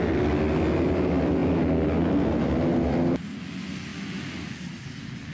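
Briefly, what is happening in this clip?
A grid of off-road motorcycles revving hard together, many engines overlapping and rising in pitch.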